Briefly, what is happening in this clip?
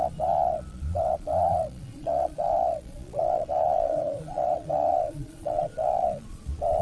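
Spotted doves (tekukur) cooing.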